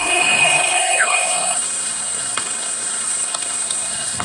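Steady high-pitched insect drone from the roadside vegetation. For about the first two seconds a held tone with several pitches sounds over it, and three short sharp clicks come later.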